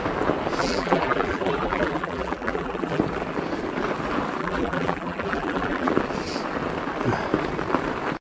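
Continuous rough rumble of a fat bike ridden over a snowy trail: tyre noise in the snow, small knocks from the bike and wind on the camera microphone. It cuts out briefly about eight seconds in and resumes with a steadier low hum.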